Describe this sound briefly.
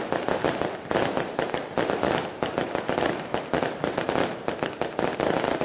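Aerial fireworks display.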